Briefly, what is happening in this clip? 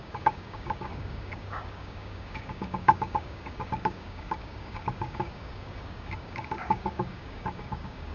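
A small songbird pecking at seed on a wooden board feeder.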